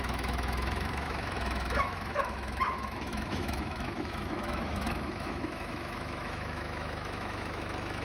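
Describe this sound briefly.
New Holland 5630 tractor engine running steadily at low revs while it pulls a trolley loaded with grain sacks.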